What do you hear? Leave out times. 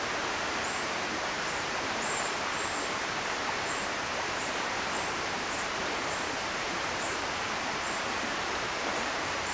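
Steady rush of flowing river water.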